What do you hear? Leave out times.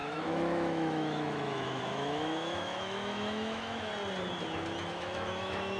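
Sports car engine revving up and down over and over as the car spins, with tyres squealing and skidding.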